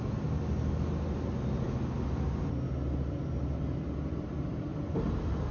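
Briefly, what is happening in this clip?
Steady low rumble of a moving vehicle, its character shifting abruptly a couple of times.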